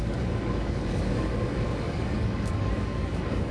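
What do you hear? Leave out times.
Steady road and engine noise heard inside a moving car's cabin, mostly tyre rumble from the toll road's concrete pavement.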